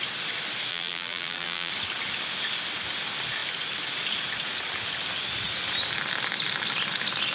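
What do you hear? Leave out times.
Steady rain falling on and around a camping shelter, with high chirping from insects or birds repeating at even intervals over it.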